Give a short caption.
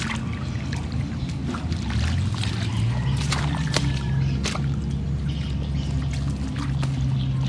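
Hands splashing and scooping in shallow muddy water.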